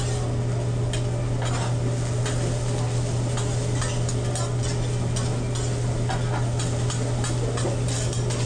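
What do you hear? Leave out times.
Fried rice sizzling on a hibachi griddle while the chef's metal spatula and fork scrape and tap against the steel, giving many quick clicks over the frying hiss. A steady low hum runs underneath.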